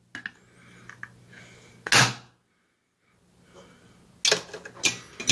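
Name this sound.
circuit board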